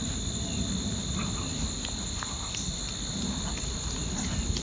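Steady high chirring of insects such as crickets, holding two even pitches without a break, over a low background rumble.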